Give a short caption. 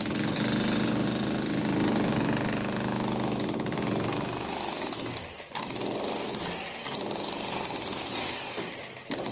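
Electric demolition hammer running steadily, its chisel point pounding into reinforced concrete, with several brief letups.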